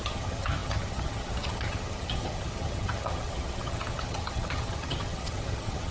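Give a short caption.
Typing on a computer keyboard.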